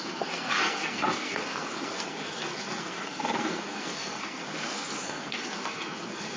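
A macaque moving in leafy branches: leaves and twigs rustling, with a few short sharp snaps and brief animal sounds, over a steady background hiss.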